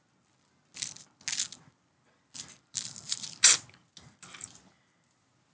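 Dry crinkling and crunching from hands breaking up cannabis and handling its plastic packaging while rolling. It comes in about six short bursts, the loudest about three and a half seconds in.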